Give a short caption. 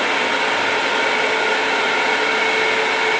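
Rexton in-line duct fan running with a steady rushing whir and a few held tones.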